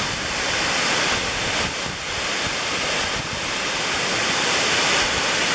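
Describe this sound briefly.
Waterfall crashing onto rocks and into a plunge pool.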